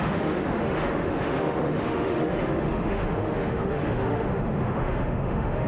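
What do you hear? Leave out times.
Boeing 737's twin CFM56 turbofan engines roaring at climb power as the jet climbs out after takeoff.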